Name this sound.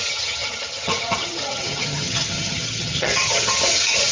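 frying onions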